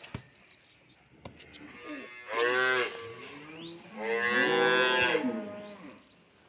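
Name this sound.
calf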